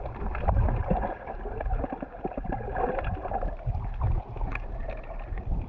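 Muffled water sloshing and gurgling heard by a submerged action camera while a snorkeler swims, a dense low rumble with scattered small clicks.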